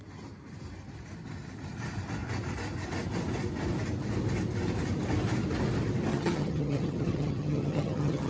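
Small dragon kiddie coaster running: a steady rumble and clatter of its cars rolling on the rails, building up from about a second in and staying loud.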